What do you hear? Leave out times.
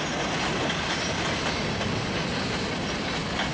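Freight train cars rolling steadily past at close range, steel wheels running over the rail, loud and unbroken throughout.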